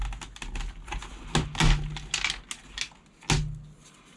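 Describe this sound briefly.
Hard plastic clicks, knocks and clatter of an RT101 keyboard being taken apart by hand, as its case frame and key plate are handled and lifted off.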